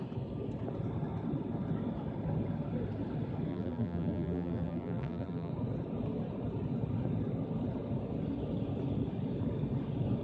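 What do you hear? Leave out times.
Steady cabin noise of a jet airliner heard from a window seat: engine and airflow noise, low and even, as the plane descends with its flaps extended.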